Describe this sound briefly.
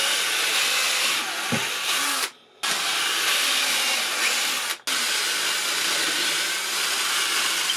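Cordless drill running, its bit boring into poplar beside an embedded nail to free it for gripping with pliers.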